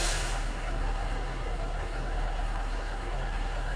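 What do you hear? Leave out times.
Cummins DMF14HZ diesel engine of a KiHa 47 railcar.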